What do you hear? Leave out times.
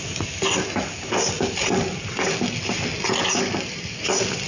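Steel spatula stirring and scraping a dry mix of ground soya chunks, cabbage and onion around a black frying pan.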